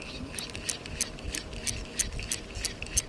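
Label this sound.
fishing reel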